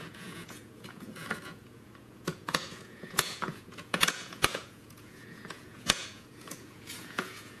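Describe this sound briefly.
Irregular plastic clicks and taps as the top cover of a Miele S6 canister vacuum is handled and pried into place.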